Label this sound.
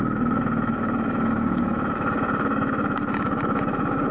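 vehicle engine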